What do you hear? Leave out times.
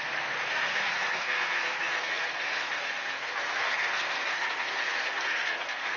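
Stationary engine driving a pellet mill that is pressing ground tree bark into pellets. It runs steadily.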